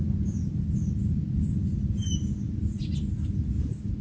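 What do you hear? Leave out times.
Steady low rumble of wind on the microphone, with birds chirping over it.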